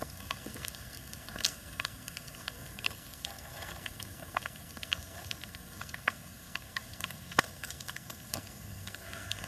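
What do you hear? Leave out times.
Hot oil sizzling and popping as chicken wings deep-fry in a wok over a wood fire, with scattered sharp crackles.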